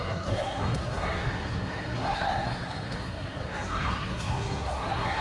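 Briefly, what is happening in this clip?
Basketball game in a large echoing gymnasium: a ball bouncing on the wooden court, with players' and spectators' voices throughout.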